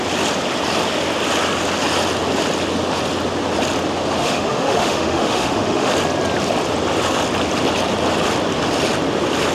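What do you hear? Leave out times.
Ocean surf breaking and washing on a sandy beach, with wind buffeting the microphone.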